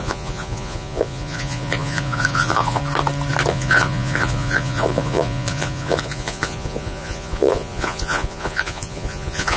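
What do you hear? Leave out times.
Pieces of baked clay pot being bitten and crunched right at a clip-on microphone: a steady run of sharp, irregular crackles and snaps.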